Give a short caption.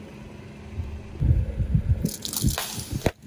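Car tyre rolling over brittle objects and crushing them: bursts of crackling and crunching with low thuds and a few sharp cracks.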